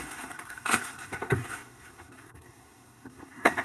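Plastic shrink wrap being torn and crinkled off a cardboard trading card hobby box: a few short crackling rustles in the first two seconds, then quiet, with one more brief rustle near the end.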